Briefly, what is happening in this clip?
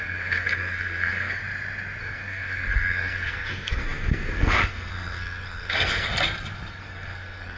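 Link-Belt tracked excavator running steadily, its engine hum carrying a steady high whine, while it tears into the wrecked wooden house. There are several crashes of breaking timber and debris.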